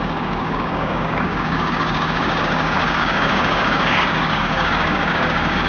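A truck engine running steadily, with an even haze of outdoor noise over it.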